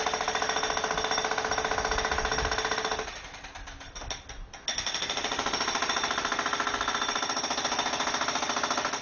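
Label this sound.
jackhammer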